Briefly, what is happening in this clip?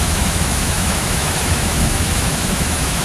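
Steady rain falling during a thunderstorm, with low rolling thunder swelling a few times.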